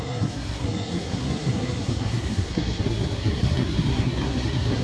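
Heavy wind rumble on the microphone of a moving Hero Xpulse 200 motorcycle, with its single-cylinder engine running steadily underneath.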